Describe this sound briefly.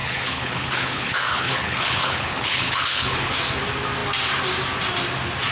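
Scattered clicks, knocks and clatter of a fluorescent tube light and its ceiling fixture being handled and taken down, over a steady low hum.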